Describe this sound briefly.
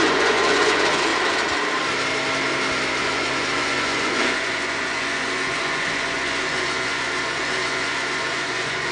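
Sugarcane grinder running steadily with a loud mechanical whine as whole cane stalks are fed in and ground to fibre for juice analysis.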